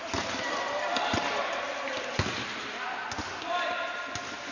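Futsal ball being kicked and bouncing on a hard indoor court: a series of sharp thuds about a second apart, the loudest about two seconds in, echoing in a large hall.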